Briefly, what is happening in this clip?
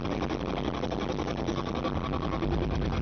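Loud live rock band, drums and electric guitar, heard from the crowd as a dense, unbroken wall of sound.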